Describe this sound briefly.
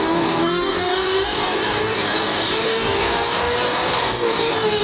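Stock car race engine heard from inside the cockpit at racing speed.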